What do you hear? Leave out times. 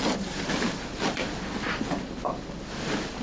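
Crinkly rustling of a Tyvek coverall and the scuffing of rubber boots as they are pulled on, with scattered small clicks and rubs.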